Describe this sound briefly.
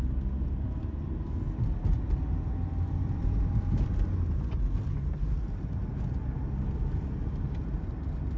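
Engine and road noise inside the cabin of a 1990 Volkswagen Jetta with a 1.8-litre four-cylinder petrol engine, driving along at steady speed.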